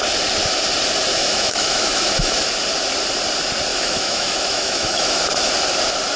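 White water pouring over a river weir: a steady rushing hiss, with a sharp tick and a dull knock a little after one and a half seconds in.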